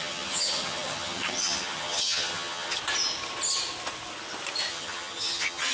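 Forest ambience: scattered short, high chirps and squeaks, about one every half second to second, with a few sharp clicks.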